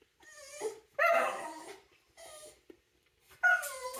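A dog giving about four short, high-pitched cries, the loudest about a second in; the last one falls in pitch.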